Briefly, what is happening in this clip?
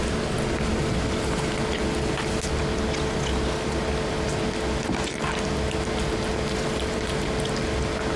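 A cat eating wet cat food from a plate, with scattered small wet clicks of chewing and lapping over a steady faint background.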